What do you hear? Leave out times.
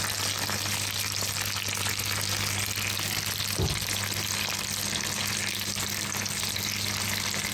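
Pork loin chops frying in hot oil in a pan: a steady sizzle with fine crackling spatter.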